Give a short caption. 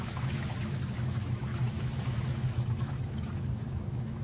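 Small waves lapping on a sandy beach.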